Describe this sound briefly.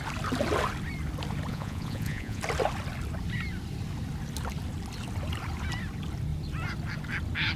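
Small lake waves washing on a pebble shore, a steady low rumble under them, with scattered short bird calls over the water, some falling in pitch.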